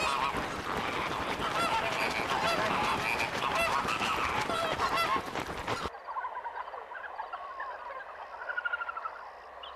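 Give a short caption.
A large flock of lesser flamingos honking in a dense chorus, with the clatter of wings flapping and feet splashing as they run across the water to take off.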